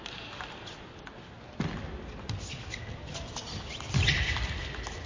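Table tennis match sounds: scattered sharp clicks of the celluloid ball on bats and table, with dull thuds of players' feet on the court floor. About four seconds in, a loud burst of crowd noise.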